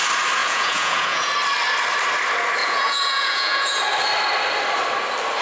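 Volleyball rally in a sports hall: the ball being struck and players moving on the court, over a steady din of voices.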